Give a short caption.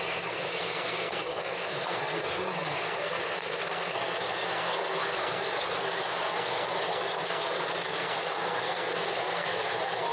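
Aquarium water flow, heard as a steady rushing hiss.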